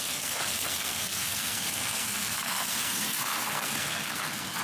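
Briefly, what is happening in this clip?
Volvo XC40 SUV driving by on wet asphalt.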